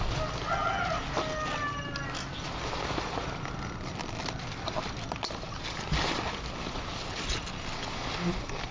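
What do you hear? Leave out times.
Pruning shears snipping through pepper stems, with leaves rustling as the large green bell peppers are pulled from the plants.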